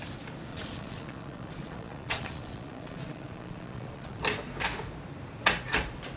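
A few short, light knocks and clicks over a steady low hum. The loudest are a pair about four seconds in and another pair about five and a half seconds in.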